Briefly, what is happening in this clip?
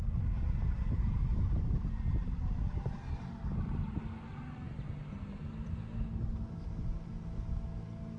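Heavy low rumble of wind buffeting the microphone, with the faint whine of an RC rock crawler's Hobbywing AXE brushless motor and gears as the truck creeps up steep rock.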